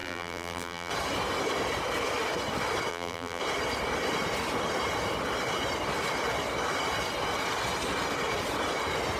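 Freight train passing close by: the Class 66 diesel locomotive goes by at the start, then a long rake of bogie hopper wagons rolls past with a steady rumble of wheels on the rails and a faint high squeal from the wheels.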